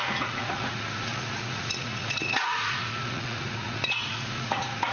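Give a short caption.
Irregular metallic knocks and clinks of aluminium platform frame sections and pins being handled and pinned together, over a steady low hum.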